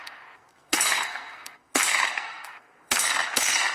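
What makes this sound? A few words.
rifle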